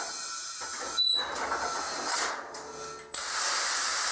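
Pneumatic lift table letting out air as it is lowered: an uneven hiss with a click about a second in, then a louder steady hiss of escaping air from about three seconds in.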